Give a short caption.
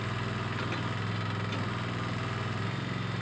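Terramite T5C mini backhoe-loader's engine running steadily as the backhoe digs, with a few sharp knocks.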